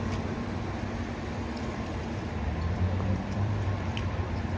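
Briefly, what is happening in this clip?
Steady low rumble of idling engines.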